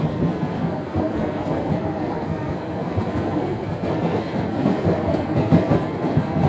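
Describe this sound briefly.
Electric commuter train running along the track, heard from inside the carriage: a steady rumble of wheels on rails with irregular clattering knocks as the wheels cross rail joints.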